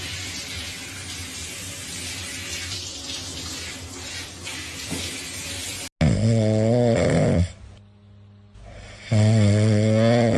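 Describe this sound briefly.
Handheld shower sprayer running water over a wet cat, a steady rush of water.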